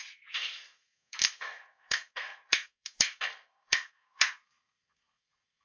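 Bars of small magnetic balls snapping together: a brief rattling rush at the start, then about seven sharp clicks over the next three seconds.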